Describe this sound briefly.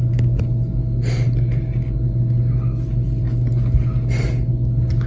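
A steady low hum of room tone.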